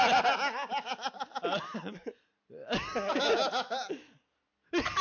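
Several people laughing loudly together, in three bursts with short pauses between them.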